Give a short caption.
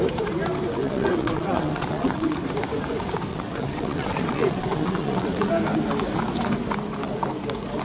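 Thoroughbred racehorses being led at a walk along a paved path, their shod hooves clip-clopping, with people talking indistinctly in the background.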